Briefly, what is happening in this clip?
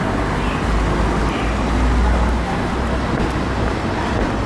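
Outdoor street ambience.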